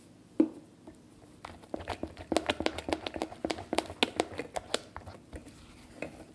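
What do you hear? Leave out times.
Silicone spatula folding stiffly whipped cream in a glass bowl.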